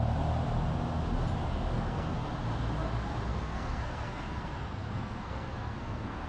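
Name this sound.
traffic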